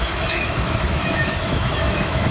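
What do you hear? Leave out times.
CSX intermodal freight train: the diesel locomotive's horn gives a brief tap.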